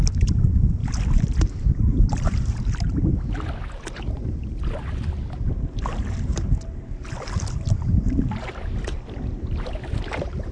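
Double-bladed kayak paddle dipping into the water and splashing about once a second, over a steady low rumble of wind on the microphone.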